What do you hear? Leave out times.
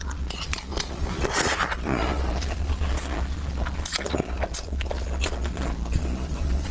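Close-miked chewing of a mouthful of adobo-braised yellowfin tuna roe: many small, irregular wet clicks and smacks over a low steady hum.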